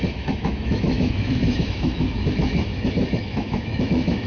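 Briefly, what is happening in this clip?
WAP-4 electric locomotive approaching with its horn sounding.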